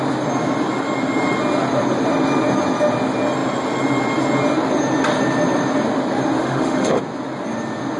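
Steady rumbling background noise with a sharp knock about seven seconds in.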